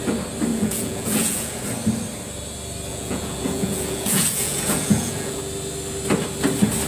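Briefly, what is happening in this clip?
Rotary doypack pouch packing machine running on coffee beans: a steady mechanical clatter of clicks and knocks over a constant hum.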